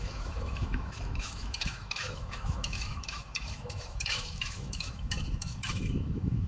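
Water poured from a plastic bottle into a small metal camping pot, then the pot handled and swirled, with irregular clinks and scrapes of metal. A low rumble of wind on the microphone runs underneath.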